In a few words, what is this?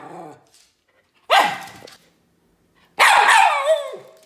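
dog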